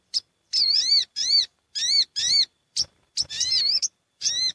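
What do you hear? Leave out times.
Olive-backed sunbirds (sogok ontong) calling together in a busy, noisy chorus, the kind of lure recording used to draw in sunbirds. Rapid high chirps follow one another in quick succession, each rising and falling in pitch.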